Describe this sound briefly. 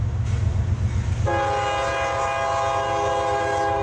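CSX freight train led by a GE ES40DC diesel locomotive approaches with its engines rumbling. Its multi-note horn sounds the grade-crossing signal: two long blasts, short ones.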